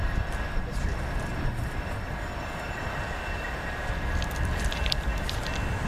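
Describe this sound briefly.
Low, steady rumble of a Union Pacific freight train's diesel locomotives, with a faint steady high whine over it.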